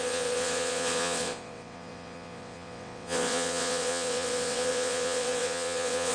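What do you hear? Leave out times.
Robotic MIG welding arc (Lincoln R350 on Rapid Arc pulsed transfer, .035 ER70S6 wire) running with a steady pitched buzz over hiss and crackle.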